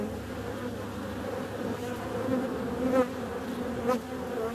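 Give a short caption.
Many honeybees buzzing as they fly in and out of a hive entrance: a steady hum, with brief louder swells as single bees pass close by.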